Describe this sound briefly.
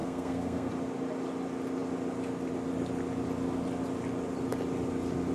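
An engine idling steadily, giving a constant, even drone.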